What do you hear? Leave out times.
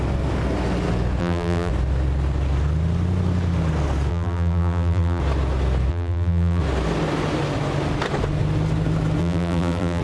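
Jeep Grand Cherokee WJ engine working under load while crawling up a rock ledge in four-wheel drive, its revs rising and falling over and over, with occasional short clicks and knocks.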